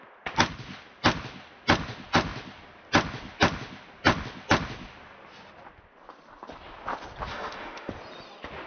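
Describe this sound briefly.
Semi-automatic rifle fired rapidly.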